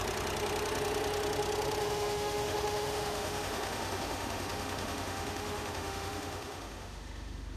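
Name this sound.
truck engine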